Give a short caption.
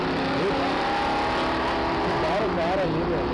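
Race car engines running loud and continuously, several at once, their pitch rising steadily as they accelerate.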